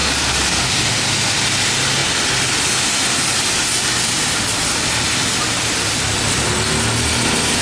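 Road traffic: a steady rumble and hiss of passing cars, with an engine note coming in near the end.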